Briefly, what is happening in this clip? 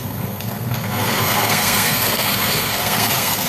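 A bundle of wooden matchsticks burning in a tall flame, giving a dense crackling and rushing noise that swells and fades several times.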